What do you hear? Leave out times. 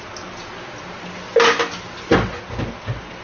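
A few short clatters and knocks of dishes being handled.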